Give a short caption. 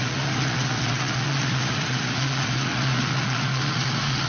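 Case IH 1660 Axial-Flow combine, its six-cylinder turbo diesel held at steady governed speed, running while harvesting soybeans with a 20 ft 1020 header: an even machine drone with a strong low hum.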